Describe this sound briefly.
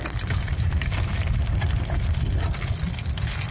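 Fish tail frying in hot oil in a small pan on a portable gas stove: a steady sizzle with fine crackling spatters, over a low rumble.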